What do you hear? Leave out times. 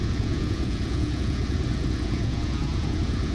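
Brutal death metal playing loud and without a break: heavily distorted guitars over very fast, relentless drumming.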